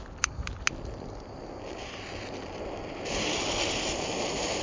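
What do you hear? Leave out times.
Small ground fountain firework being lit with a jet lighter: a few sharp clicks.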